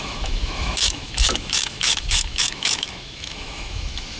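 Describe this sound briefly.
Spanner working a bolt on a tractor's steering column cover plate.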